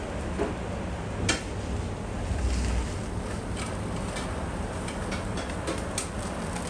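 Steady hiss and sizzle of a thick bone-in beef chop grilling over glowing embers, with a few crackles and a sharp click about one and a half seconds in.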